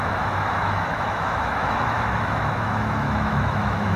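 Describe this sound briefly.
Steady rumble and hiss of road traffic.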